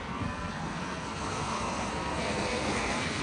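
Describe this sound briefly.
Vehicles passing: a steady rush of noise that swells and fades several times.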